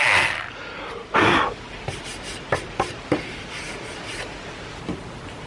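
Parkside PAMFW 12 D4 cordless oscillating multi-tool with a delta sanding pad switching off: its buzz falls in pitch and dies away within a second. A brief scrape and a few light clicks follow as the tool is handled.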